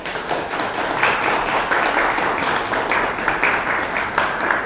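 Audience applauding: many hands clapping, building within the first second and then keeping up steadily.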